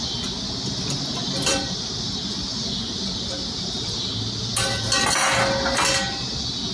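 Bakeware and a ceramic plate being handled: a light knock about one and a half seconds in, then a quick cluster of clinks and clatter with a brief ringing between about four and a half and six seconds in, as the metal springform pan base and wire cooling rack are lifted away.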